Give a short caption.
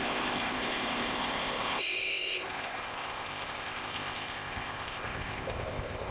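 Farm tractor engine running steadily as the tractor drives up close.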